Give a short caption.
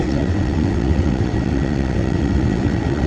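Yongin EverLine driverless light-metro train (Bombardier Innovia ART 200, linear-induction drive on steel rails), a steady running rumble and rattle heard inside the car as it runs through a station stretch.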